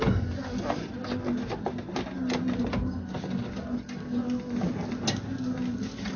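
Scattered clicks and rattles of wiring connectors being handled and pushed behind a 1968 Camaro's gauge cluster, over a low hum that comes and goes.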